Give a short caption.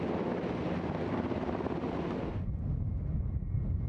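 Three aircraft one after another: briefly the whine of F-15 Eagle jet engines on the taxiway.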